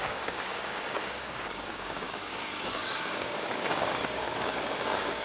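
Loud wind rush over the microphone of a camera mounted on a moving motorcycle at highway speed, with the motorcycle's engine running steadily underneath; the rush grows gradually louder.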